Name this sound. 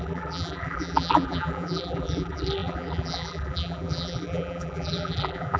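bird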